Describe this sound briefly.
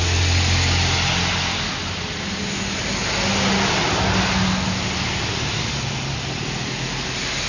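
Heavy rain hissing down on a wet road as cars pass, their tyres swishing through the water in slow swells.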